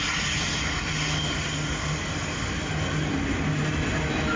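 A train running past: a steady noise with a low engine hum that comes and goes.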